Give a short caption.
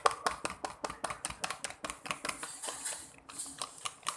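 Small wire whisk stirring a clear glue-and-water slime mix in a plastic bowl.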